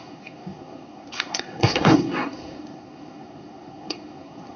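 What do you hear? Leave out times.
Mini hot glue gun being handled.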